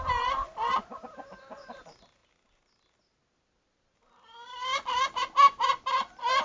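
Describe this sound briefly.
A flock of backyard chickens clucking and calling in several long bouts, some with quick runs of repeated notes.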